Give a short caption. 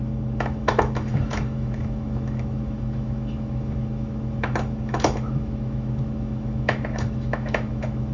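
Scattered small clicks and taps of a precision screwdriver and fingertips on a laptop's hard drive mounting screws and bay as the screws are turned snug, over a steady low hum.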